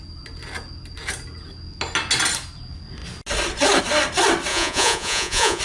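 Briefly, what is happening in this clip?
Wooden frame saw (bow saw) cutting through a small block of wood held in a clamp, in a steady rhythm of back-and-forth strokes.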